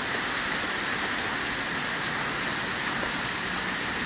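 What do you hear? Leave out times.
Steady rain falling, an even hiss with no rise or fall.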